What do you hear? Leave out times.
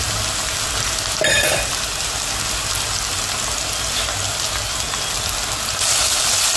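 Eggplant cubes sizzling as they fry in hot oil in a non-stick pan, stirred with a spatula, with a few knocks against the pan.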